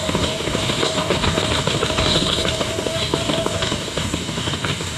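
Quick, rapid footfalls of two people doing high knees on grass. A steady tone sounds in the background and stops about four seconds in.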